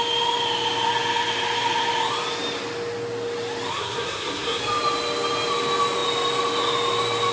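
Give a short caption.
Flex cordless long-reach drywall sander (Akku-Giraffe) running against a plastered wall, with a vacuum drawing the dust off through its hose.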